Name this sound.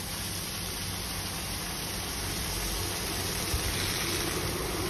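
water gushing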